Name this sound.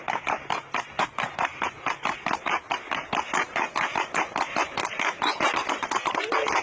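horse hooves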